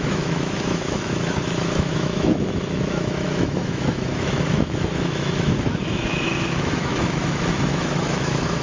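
Motorcycle engines running steadily as a group of motorbikes rides along together, a continuous low drone.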